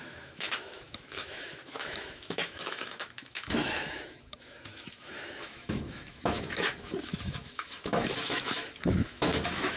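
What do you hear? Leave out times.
Wooden boards and junk being moved by hand: an irregular run of knocks, scrapes and clatters, with several loud thumps spread through.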